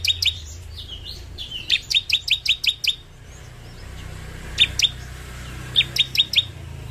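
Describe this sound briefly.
Bar-winged prinia (ciblek) singing.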